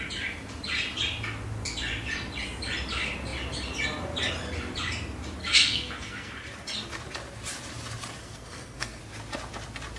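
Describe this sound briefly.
Small plastic storage tubs and lids clicking and clattering as they are handled, with two runs of quick light taps, while small birds chirp in the background.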